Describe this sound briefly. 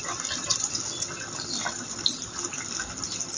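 Crumb-coated chicken drumsticks deep-frying in hot oil in a steel pot.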